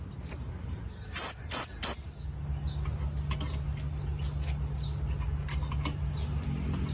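Three sharp metallic clinks of steel tools and a gear puller against a rusty pulley, then a steady low hum with light scattered metal clicks as the puller screw is worked. Faint bird chirps come and go.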